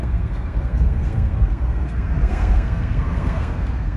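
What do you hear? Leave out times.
Small ocean waves breaking and washing up a sandy shore, the wash swelling and ebbing with each wave, with some wind on the microphone.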